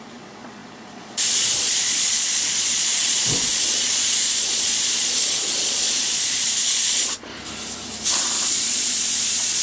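Airbrush spraying, a steady hiss of air and paint that starts about a second in, drops off briefly about three quarters of the way through, then starts again. The brush has a partial paint blockage in it.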